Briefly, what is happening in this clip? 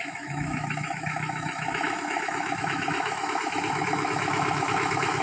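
A 4x4 jeep's engine running at low speed as the jeep crawls up a dirt track.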